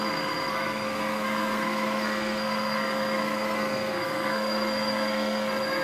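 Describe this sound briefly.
Steady machine hum with a few constant whining tones over an even hiss, starting suddenly and holding unchanged.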